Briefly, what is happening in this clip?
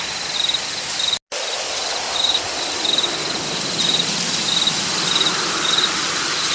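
Forest ambience.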